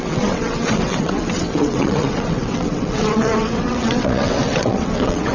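Honeybees buzzing faintly over an opened hive full of frames, a steady hum with two small ticks about one and a half and four and a half seconds in.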